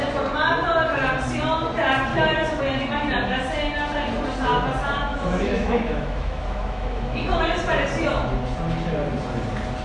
Cra., Medellín, Antioquia, Colombia - Clase de Guión
Descripción
Sonido tónico: Gente hablando, aire acondicionado
Señal sonora: Sillas corriéndose
Micrófono dinámico (Celular)
Altura 95 cm
Duración 3:25
Grabado por Luis Miguel Henao y Daniel Zuluaga